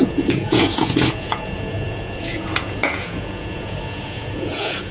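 Kitchen utensils being handled: a few light clicks and knocks at the start, a short hiss about five seconds in, then a quick run of clicks as a metal spoon is picked up in a glass bowl near the end.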